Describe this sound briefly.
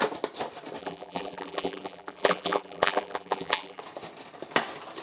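Clear plastic blister tray from an action-figure box crackling and clicking as it is handled and lifted out, in irregular sharp clicks and crinkles.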